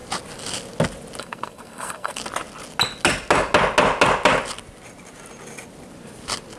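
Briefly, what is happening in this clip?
Claw hammer driving nails through the slots of vinyl J-channel trim.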